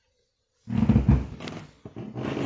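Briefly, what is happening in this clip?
Front-loading washing machine drum turning a load of shoes in soapy water.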